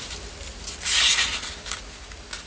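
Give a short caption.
A hand rubbing and sliding a sheet of scrapbook paper.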